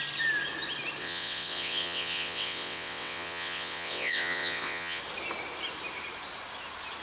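Several songbirds singing and calling: quick chirps, a fast trill and falling whistles overlapping, with a louder run of descending calls about halfway through.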